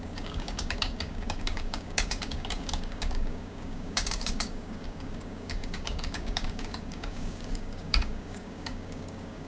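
Computer keyboard typing: irregular keystrokes spelling out words, with a louder cluster of keys about halfway through, over a faint steady low hum.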